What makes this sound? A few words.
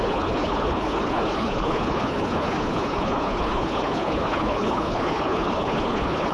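rushing noise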